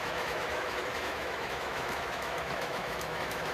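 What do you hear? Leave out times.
Model freight train rolling past on its track, a steady whirring clatter of wheels on rail.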